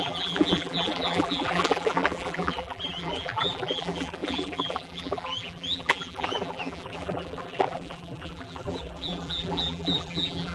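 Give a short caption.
Ducklings peeping: a steady stream of short, high-pitched chirps from several birds at once, some held as quick runs of rapid peeps.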